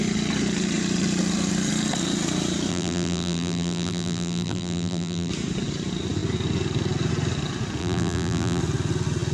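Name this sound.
vehicle engine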